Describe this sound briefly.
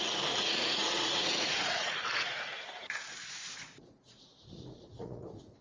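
Machine polisher running at low speed, working an aggressive scratch-repair compound into car paint.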